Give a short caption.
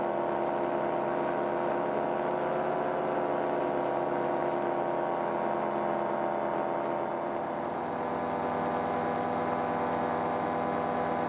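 Powered paraglider's paramotor engine and propeller running steadily in flight.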